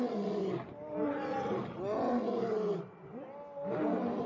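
Two male lions roaring together, a run of long deep calls that eases briefly about three seconds in and then picks up again.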